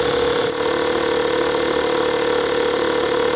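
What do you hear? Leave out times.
Compact 12-volt portable tire inflator running steadily with a constant hum while it pumps up a fully flat car tire, still short of its preset pressure.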